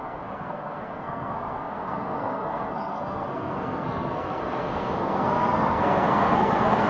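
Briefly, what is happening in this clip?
Traffic on a dual-carriageway trunk road: the steady noise of cars, vans and lorries, mostly tyre noise on tarmac, swelling and fading several times as vehicles pass.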